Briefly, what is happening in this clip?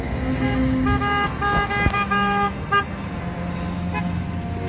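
Car horns honking in repeated short toots as vehicles drive past, over the sound of passing cars.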